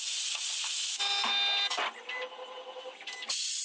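Fully automatic coaxial cable stripping machine cycling: loud bursts of air hiss with sharp clicks, the first lasting about a second, a short one about two seconds in and another near the end. A quieter stretch with a steady whine lies between them.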